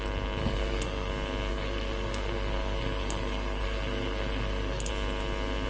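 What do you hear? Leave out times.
Steady electrical hum picked up by the recording microphone, with about eight faint mouse clicks spaced through it as windows are opened and closed.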